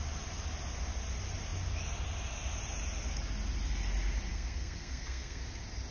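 Steady traffic noise from cars passing on a rain-wet road, their tyres hissing on the wet asphalt, with wind rumbling on the microphone.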